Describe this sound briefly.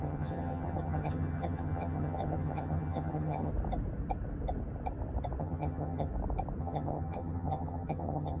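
Car cabin road and tyre rumble while driving.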